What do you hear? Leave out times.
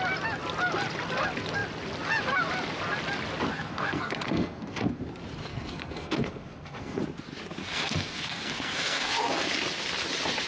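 A flock of geese honking in flight, many short calls overlapping.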